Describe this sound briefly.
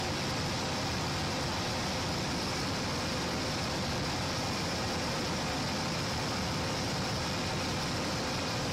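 Steady, loud drone of an aircraft in flight heard on board: engine and rushing air noise with a faint steady hum, unchanging throughout.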